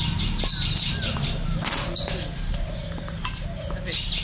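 Sharp strikes of a badminton racket hitting the shuttlecock during a rally, the loudest one near two seconds in. Birds chirp throughout, with a quick run of short repeated chirps at the start and again near the end.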